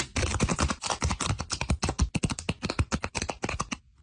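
Rapid crisp crackling and rustling of paper craft pieces being handled: a dense run of sharp clicks that lasts about four seconds, with one more burst near the end.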